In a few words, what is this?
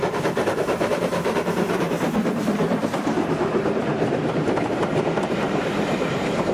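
steam train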